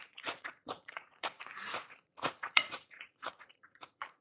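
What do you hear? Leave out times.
Close-miked chewing of tahu gimbal: fried tofu and bean sprouts with crisp crackers, giving many short sharp crunches.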